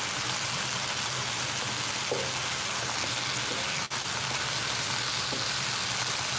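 Chunks of beef short rib and chuck roast searing in a skillet at high heat, sizzling steadily as they are turned with tongs.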